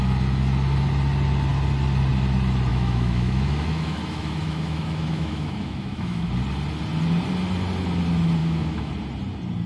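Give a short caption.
Kubota tractor's diesel engine running steadily as it pulls a rotary tiller through a flooded, muddy field.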